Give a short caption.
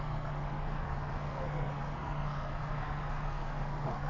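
City street ambience: a steady low rumble of traffic and engines under a constant noise haze.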